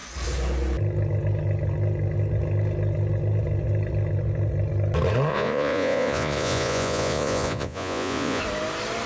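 Car engine idling with a steady low note, then revved hard about four and a half seconds in, the pitch climbing and falling back, and revved again more briefly near the end.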